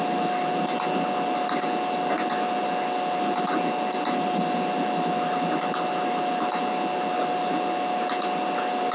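Computer keyboard keystrokes: about a dozen short clicks at uneven intervals, many heard as quick double clicks of key press and release. A faint steady electrical hum runs underneath.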